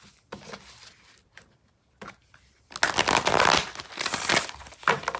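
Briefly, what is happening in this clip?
A deck of oracle cards being shuffled by hand. Quiet taps and slides of the cards come first.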